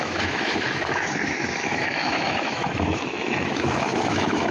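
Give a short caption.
Sun-dried shelled corn kernels being pushed across a concrete drying floor with wooden pushers: a steady rushing, rattling hiss of grain sliding and scraping over the concrete.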